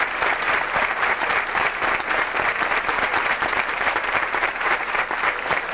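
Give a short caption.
Audience applauding.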